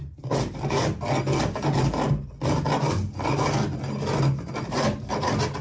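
A scraper on a long pole scraping leftover foam off the fiberglass bottom of a boat, in quick, uneven strokes of about two a second.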